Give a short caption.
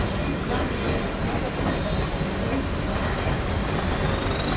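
Long rake of Maharajas' Express passenger coaches rolling slowly past over the rails, wheels squealing against the rails in high-pitched screeches that come and go over a steady rumble.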